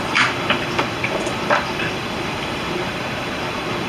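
A few small sharp clicks and taps from a plastic liquid-highlighter tube and its wand being handled, the loudest about half a second in, over low room hiss.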